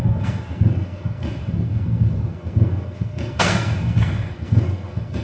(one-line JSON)
{"title": "gimnazija, Maribor, Slovenia - turntable interpretation", "date": "2012-08-26 13:34:00", "description": "participants in ignaz schick, martin tétrault, and joke lanz's turntable workshop interpret the sounds of the rainstorm happening outside in realtime. the sounds of the rain and thunder can be heard through the open windows.", "latitude": "46.55", "longitude": "15.64", "altitude": "277", "timezone": "Europe/Ljubljana"}